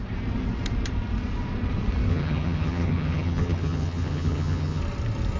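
Steady low rumble of road and traffic noise heard from a moving e-bike, with a couple of faint clicks about a second in.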